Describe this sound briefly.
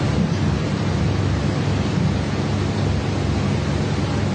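Steady, loud drone of machinery running on the barge during unloading: a low engine hum under an even rushing noise, with no change throughout.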